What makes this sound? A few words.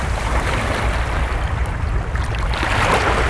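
waves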